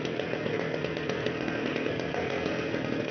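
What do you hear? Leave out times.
Poulan Pro 380 two-stroke chainsaw running at idle.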